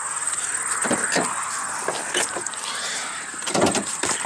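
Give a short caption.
Steady high insect drone.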